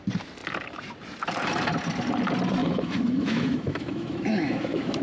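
Small outboard motor on an inflatable boat running at low speed in reverse, with a row of sharp clicks near the end.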